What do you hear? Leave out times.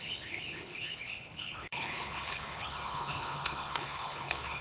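Eastern wild turkey gobbler gobbling, faint.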